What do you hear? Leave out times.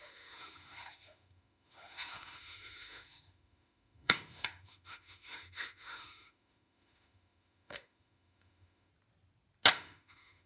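Hard object scraping and rubbing across the underside of a glazed ceramic tile, most likely a magnet being slid about to pull the magnetic glaze into spikes.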